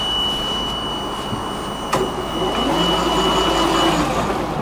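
Tram doors closing: a steady high warning tone sounds, a click about two seconds in sets off the door motor whirring as the panels slide shut, and a loud thump at the very end as the doors meet.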